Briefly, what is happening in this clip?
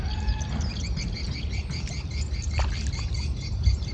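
Small birds chirping in quick runs of short repeated notes over a steady low rumble.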